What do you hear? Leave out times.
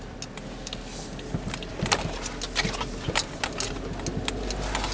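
A four-wheel-drive vehicle's cab rattling and clinking as it drives slowly over a rough, muddy off-road trail, with its engine running low underneath.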